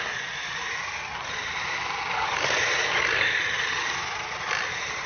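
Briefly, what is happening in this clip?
Racing-modified Roomba driven by planetary gearmotors running across a concrete floor: a motor and gear whine that glides up and down in pitch as it speeds up, slows and turns, over the rumble of its wheels rolling on the concrete.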